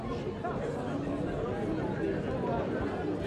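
Crowd chatter: many people talking at once, their voices overlapping into an indistinct babble.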